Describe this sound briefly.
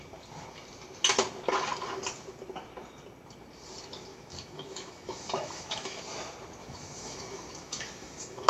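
Spoon clinking and scraping against a bowl during eating.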